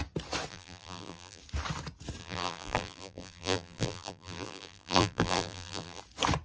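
Soft white slime squished and kneaded by hand, with irregular sticky clicks and pops.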